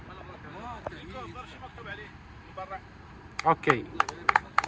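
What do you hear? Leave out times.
Low chatter from a small group.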